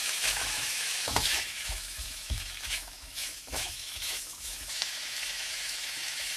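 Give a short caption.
Food sizzling in a hot frying pan while being stirred.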